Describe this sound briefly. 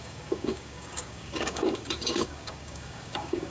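Scattered light clicks and taps with some rubbing as a rubber V-belt is fitted by hand over a car alternator's pulley and a small engine's pulley.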